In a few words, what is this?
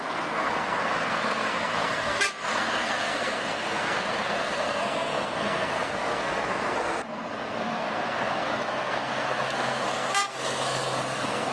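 truck exhaust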